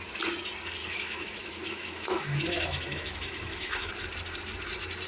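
Raw chicken pieces being added to a pot of onions, mint and spices frying in oil, with a faint sizzle and three short, sharp knocks against the pot.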